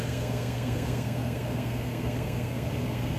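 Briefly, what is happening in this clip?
Miller E2 furnace running in cooling mode, its blower moving air with a steady low hum.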